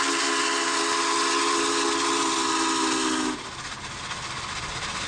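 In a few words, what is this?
steam whistle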